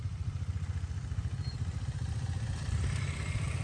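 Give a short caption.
KTM Duke 390's single-cylinder engine running at low revs, a steady, fast-pulsing low beat.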